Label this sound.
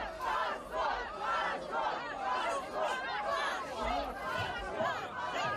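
crowd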